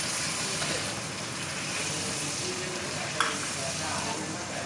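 Beef and freshly added yogurt sizzling in hot oil in a nonstick pan while a spatula stirs them together, with a steady frying hiss. A single sharp tap about three and a half seconds in.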